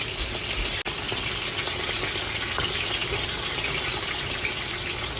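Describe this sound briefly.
Steady hiss of a pot of stewed red beans cooking on a gas stove while a wooden spoon stirs it, with a faint click or two.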